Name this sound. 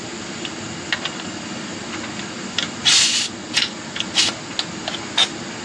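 air hose coupler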